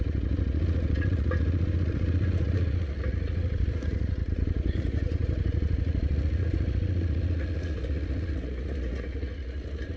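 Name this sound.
motorcycle engine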